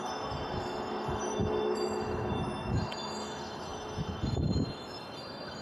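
Wind chimes ringing, many high tones overlapping and dying away, with a few low thumps, the loudest about two-thirds of the way through.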